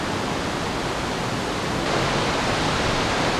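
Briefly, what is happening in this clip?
Steady rushing roar of Burney Falls, a tall waterfall pouring into a gorge. Its loudness jumps up and down suddenly a few times.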